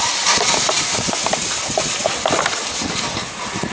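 Scattered small clicks and knocks as a round multi-pin cable connector is handled and fitted into the socket of a portable ultrasound scanner unit, over a steady hiss.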